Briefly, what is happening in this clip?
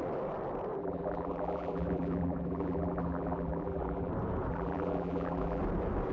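Jet noise from an F-22 Raptor's twin Pratt & Whitney F119 afterburning turbofans during a low, fast pass.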